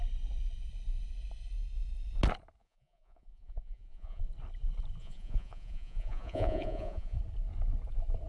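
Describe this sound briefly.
Underwater sound from a rubber-band speargun: a steady low water rumble with scattered clicks and crackles.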